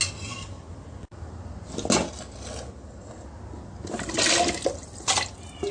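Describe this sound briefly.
Stainless steel kitchenware clinking and knocking: a steel slotted spoon against a steel cooking pot and bowl, with some splashing as chicken and vegetable pieces go into water.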